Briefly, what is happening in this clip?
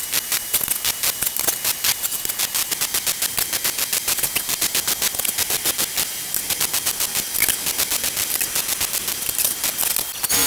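MIG welding.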